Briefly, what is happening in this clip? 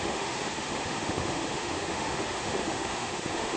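Ocean surf breaking and washing up a sandy beach.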